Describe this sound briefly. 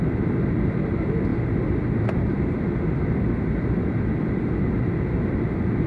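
Steady cabin noise inside a Boeing 737-800 on descent: a constant low roar from its CFM56 turbofan engines and the airflow over the fuselage, with a faint high steady tone.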